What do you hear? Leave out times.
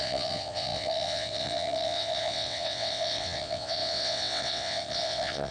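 Steady mechanical hum of aquarium equipment running.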